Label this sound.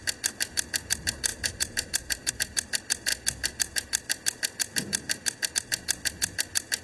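egg timer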